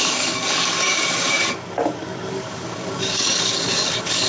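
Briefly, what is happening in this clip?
Wood being abraded by sanding or rasping.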